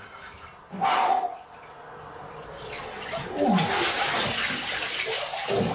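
Cold bath water sloshing and splashing in a bathtub as a person heaves up out of it, water pouring off the body, getting louder from about halfway through. A short loud burst comes about half a second in.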